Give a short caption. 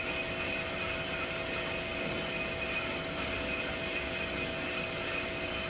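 Hyd-Mech DM-10/2 horizontal metal-cutting band saw running steadily, its blade cutting through a metal tube held in the vise, with a constant hum and whine.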